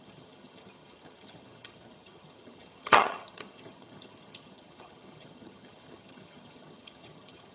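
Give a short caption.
Wood fire crackling in a fireplace.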